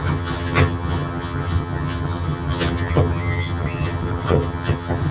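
A dog's claws tapping on wooden deck boards as it walks between scent containers: a few light, scattered clicks.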